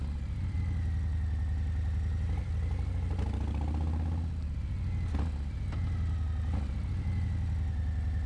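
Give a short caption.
Harley-Davidson Breakout 117's Milwaukee-Eight 117 V-twin running through Vance & Hines Eliminator 300 slip-on mufflers while the bike is ridden.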